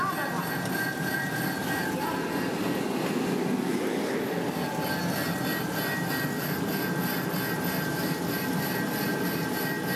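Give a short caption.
LFQ slitter rewinder running, its rollers and slitting shafts carrying a printed web: a steady mechanical noise with a constant high whine.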